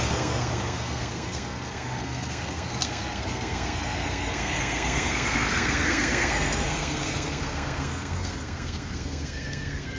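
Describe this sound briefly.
Road traffic: a steady low hum.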